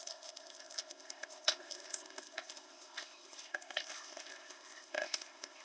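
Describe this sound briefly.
Hands handling folded paper and a glue stick on a wooden table: scattered light clicks and taps with faint paper rustling.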